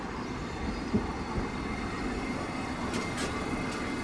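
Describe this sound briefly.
London Underground S7 Stock electric trains running on the rails, the noise building steadily louder as a train draws near, with a steady high whine over it for the later two-thirds.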